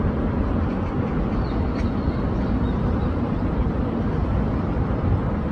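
A swollen city stream running high after rain, its water giving a steady low rushing sound.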